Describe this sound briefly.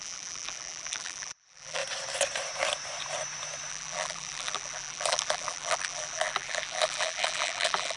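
Wooden pestle knocking and mashing a wet spice mixture in a stainless steel bowl, in irregular strokes, over a steady high-pitched insect drone.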